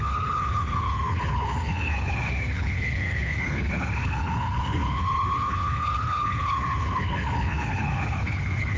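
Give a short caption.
Vehicle siren in a slow wail.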